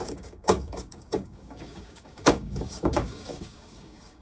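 Thin ceiling panels knocking and rattling as they are pushed back up into place by hand: a handful of sharp knocks with small clatters between them, the loudest about two and a half seconds in.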